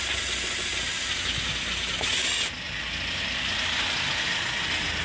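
Cordless impact wrench with an extension hammering on a scooter's rear axle nut in one long, steady run. Its higher hiss drops away about two and a half seconds in.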